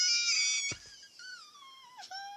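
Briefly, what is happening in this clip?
High-pitched, baby-like crying.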